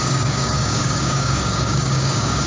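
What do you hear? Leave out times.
Commercial coffee roaster running, its cooling-tray agitator arms stirring freshly roasted beans round the tray. The motors drone steadily under a constant high whine.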